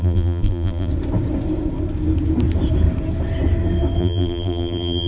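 Detroit People Mover car, an automated train with steel wheels on steel rails, running along the guideway with a steady rumble and scattered clicks from the track. About halfway through a high, steady wheel squeal sets in as the car rounds a curve.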